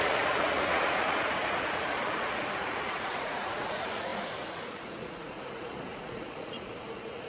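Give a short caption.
Airbus A320-214's CFM56 jet engines running loud as the airliner rolls out along the runway just after touchdown, the noise fading steadily as it moves away.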